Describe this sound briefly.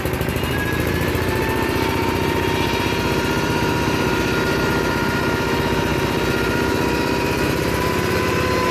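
Single-cylinder horizontal diesel engine running steadily while belt-driving an FFC disk flour mill, with a whine from the spinning mill over the engine's beat.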